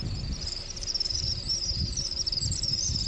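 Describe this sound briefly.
A flock of small birds calling.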